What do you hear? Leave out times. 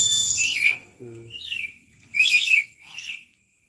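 A green lory, the Nuri Aru, giving a string of short, shrill squawks, each sliding down in pitch.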